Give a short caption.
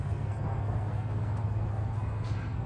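A steady low engine hum over the general noise of the city.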